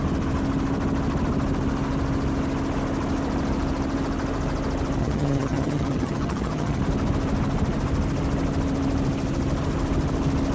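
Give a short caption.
Helicopter rotor and engine running steadily, heard from on board.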